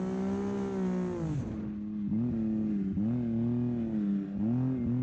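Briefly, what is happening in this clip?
Mountain snowmobile's two-stroke engine revving up and down over and over as the rider works the throttle through deep powder.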